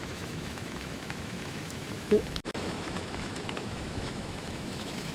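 Steady heavy rain falling, an even hiss, with one sharp knock about halfway through and a split-second gap in the sound just after it.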